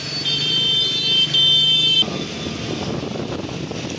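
Road traffic heard from a moving scooter on a wet road: a vehicle horn sounds twice in the first two seconds over a low engine hum. Then a steady rushing noise of wind and tyres on the wet road takes over.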